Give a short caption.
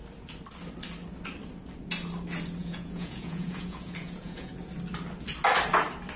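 Eating and table noises: scattered small clicks and taps of fingers, plate and dishes as rice is eaten by hand, over a faint steady hum.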